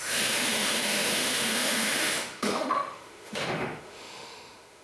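Kitchen tap running into a drinking glass for about two seconds, then shut off with a sharp knock. A couple of short clinks and knocks follow as the glass is handled.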